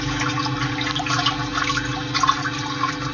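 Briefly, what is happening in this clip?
Water churning and swirling in a still pot, stirred by a 30 cm propeller blade on a geared electric stirrer motor, with the motor's steady hum underneath.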